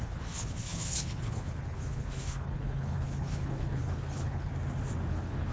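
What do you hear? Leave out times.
Steady low rumble with scattered scraping, rustling clicks as yellow plastic gas pipe is pushed and dragged down into a dirt trench.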